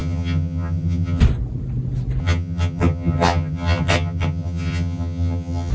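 Irregular knocks and clicks of a folded mirror and its wire over-the-door hooks being handled against a door, with one sharp knock about a second in.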